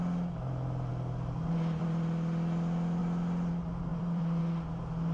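1953 Ford F-100 pickup's engine and exhaust running steadily at road speed, with the note dropping and picking up again a few times.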